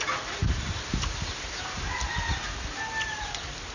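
A rooster crowing once, an arching call starting about two seconds in, over a few low thumps near the start.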